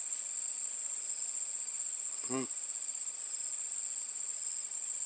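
Steady, high-pitched chorus of insects such as crickets, continuous throughout, with a short low hum about two and a half seconds in.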